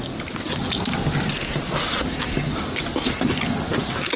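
A man eating with his hands: tearing pieces of tandoori roti, scooping chicken curry and chewing, heard as scattered small wet clicks and smacks.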